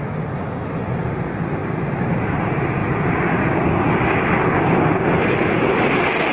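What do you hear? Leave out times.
F-16 fighter jets taking off, their single jet engines running at full power.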